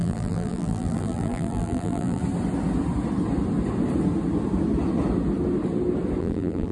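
Steady low rumble from a Keikyu 2100-series commuter train alongside the platform.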